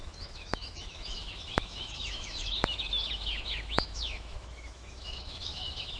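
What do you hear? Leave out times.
Several small songbirds singing.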